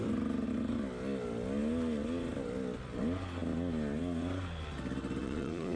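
KTM enduro dirt bike's engine under load riding through deep mud ruts, the revs rising and falling over and over as the rear wheel works for grip, with a brief drop in revs about two and a half seconds in.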